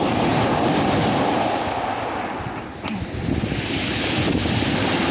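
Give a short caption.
Sea surf breaking and washing up a pebble beach, in two surges of foaming water, with a single sharp click between them.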